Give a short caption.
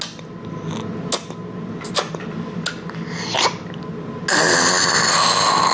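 A toddler making funny mouth and breath noises.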